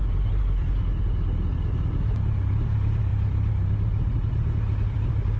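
Sport motorcycle engine running at low revs, a steady low rumble with no revving.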